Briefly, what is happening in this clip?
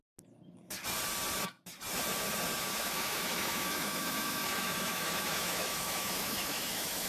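Electric pressure washer spraying a hard jet of water onto a TV circuit board to wash it, in four bursts.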